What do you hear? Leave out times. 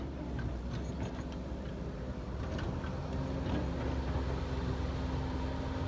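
Heavy diesel engines of a dump truck and a CAT excavator running, a steady low drone.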